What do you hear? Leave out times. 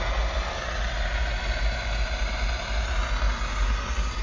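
Car radio turned up on the AM 1240 frequency, playing only static hiss because the AM station is off the air, over a car engine idling low.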